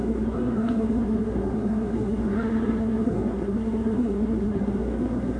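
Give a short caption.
Steady low hum, two constant tones like an appliance or electrical hum in a small room, with a couple of faint soft rustles.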